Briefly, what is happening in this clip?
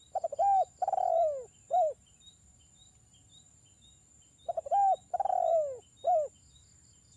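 Spotted dove cooing.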